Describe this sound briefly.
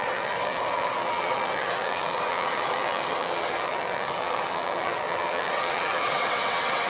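Handheld hair dryer running steadily, blowing wet acrylic paint outward across a canvas in a Dutch pour. It makes an even whoosh with a faint whine that wavers in pitch.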